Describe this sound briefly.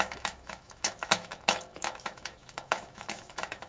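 Rainwater falling from a rain gutter onto the ground: a dense, uneven patter of drips and small splashes.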